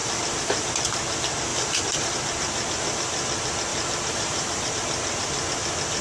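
A few small plastic clicks about half a second in, then two sharp clicks about one and a half seconds in, from handling a handheld patient telemetry transmitter as it is powered on. A steady hiss runs underneath.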